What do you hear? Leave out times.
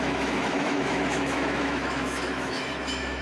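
Heritage steam train running by.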